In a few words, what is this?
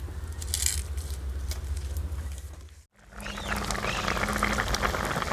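boiling curry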